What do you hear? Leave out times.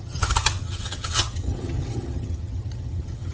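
Kitchen knife peeling the skin off a whole yellow fruit, close up.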